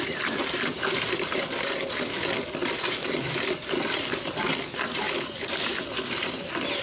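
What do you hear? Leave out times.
Cow being milked by hand: milk squirting into a steel bucket in a steady run of short strokes, one after another.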